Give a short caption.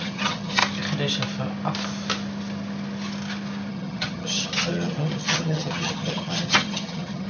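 Crinkling and rustling of plastic and cardboard food packaging being handled, opened and torn by hand, in irregular bursts over a steady low hum.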